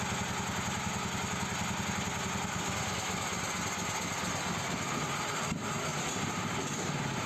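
Homemade mini tractor's engine running steadily with the hydraulics engaged, its low note shifting about two and a half seconds in. There is a short knock about five and a half seconds in.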